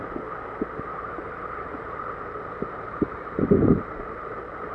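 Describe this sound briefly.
Muffled underwater ambience picked up by a camera in a waterproof housing.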